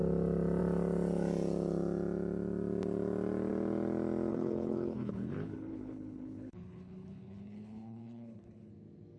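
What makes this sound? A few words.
motorcycle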